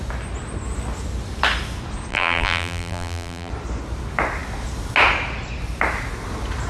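Hand claps: six sharp claps in two groups of three, the middle clap of each group the loudest, each with a short ringing echo.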